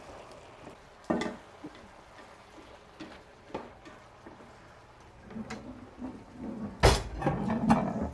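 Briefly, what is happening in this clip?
Kitchen cupboard and dishes clattering.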